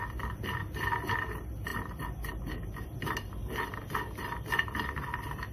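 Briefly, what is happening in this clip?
Metal spoon scraping and clicking against a nonstick frying pan as walnut halves are stirred while lightly frying in a little oil: a busy, uneven run of small clicks and scrapes.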